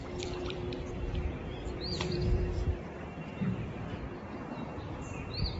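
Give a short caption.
Birds chirping and calling over a low outdoor rumble.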